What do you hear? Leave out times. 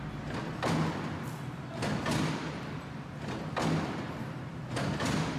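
Automatic gabion mesh machine, which weaves hexagonal wire netting, running.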